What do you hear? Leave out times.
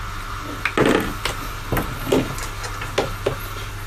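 Marbles played through a homemade cardboard Corinth (Japanese pinball) board: irregular sharp knocks and clicks as balls are shot up the lane, strike the paper-straw pins and drop into the cardboard scoring trays, with a few short rattles of balls rolling together.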